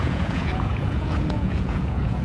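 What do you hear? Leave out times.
Wind rumbling on the microphone under a faint murmur of distant crowd voices.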